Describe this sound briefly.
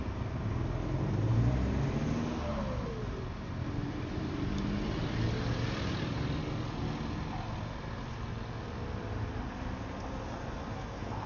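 Steady rumble of street traffic.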